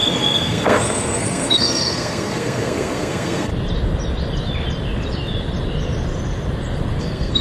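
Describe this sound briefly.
Outdoor riverside ambience: a steady background rush with small birds chirping now and then.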